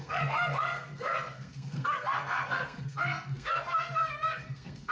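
A dog giving a run of high-pitched whines and yips, about six short cries that bend in pitch.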